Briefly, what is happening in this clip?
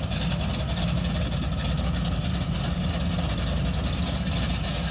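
Chevrolet Impala SS 5.7-litre LT1 V8 engines idling together with a steady low rumble.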